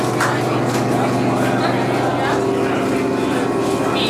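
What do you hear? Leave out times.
A live band playing loud in a small club: sustained low notes.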